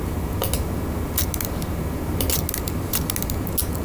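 About a dozen light, irregular clicks from a computer mouse and keyboard being worked, over a faint steady room background.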